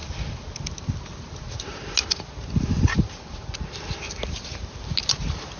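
Small metal parts clicking as a steel pick and fingers work at a removed diesel lift pump. There is a sharp click about two seconds in, another near the end, and dull handling bumps in between.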